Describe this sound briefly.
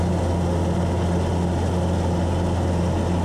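Kubota combine harvester's diesel engine running steadily under load while the machine cuts rice, a loud constant low drone as heard from the operator's seat.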